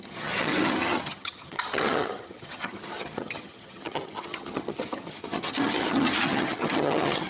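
A cardboard box being opened by hand. The packing tape is cut, then the flaps scrape, rub and rustle with sharp clicks as they are pulled apart and the lid is lifted, in two louder stretches.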